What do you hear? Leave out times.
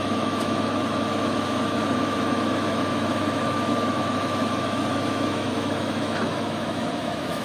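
An excavator's diesel engine runs steadily.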